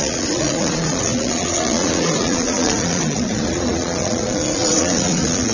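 Several race car engines running at once, their pitches rising and falling in overlapping sweeps.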